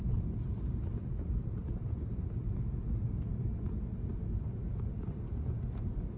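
Steady low rumble of a car on the move, heard inside the cabin: engine and tyre noise on the road.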